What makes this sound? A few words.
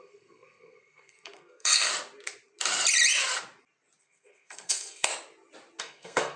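cordless drill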